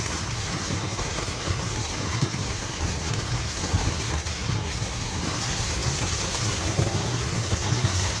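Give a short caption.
Heavy downpour hissing steadily on a car, heard from inside the cabin over the low rumble of the moving car.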